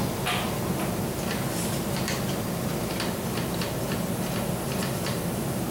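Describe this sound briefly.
Sage EAS ENDEC front-panel buttons being pressed: about a dozen sharp plastic clicks at an irregular pace.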